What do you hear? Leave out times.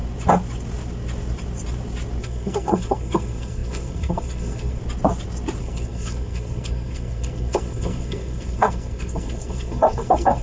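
A chicken clucking now and then: single short calls, some in quick pairs, with long quiet gaps between them. Under them runs a low steady hum.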